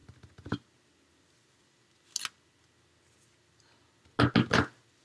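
Clear acrylic stamp block tapped against a VersaMark ink pad to ink the stamp: a few faint light taps at the start, a single click about two seconds in, and a quick run of three or four louder plastic knocks near the end.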